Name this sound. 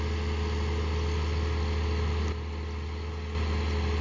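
tractor engine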